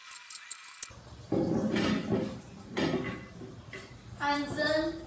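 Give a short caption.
Wooden spatula scraping and knocking against a pan as scrambled egg is served out onto a plate.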